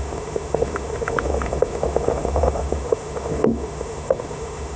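Underwater sound of a shallow flowing stream: a steady low rumble with irregular sharp ticks and clicks, two louder clicks about three and a half and four seconds in.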